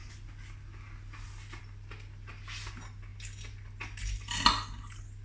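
Cutlery scraping and clinking on a plate, a few louder scrapes late on and a sharp clink near the end.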